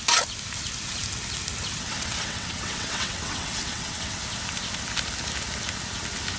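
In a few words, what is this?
frying food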